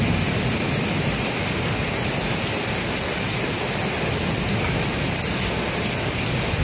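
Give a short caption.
Heavy rain falling steadily in a thunderstorm.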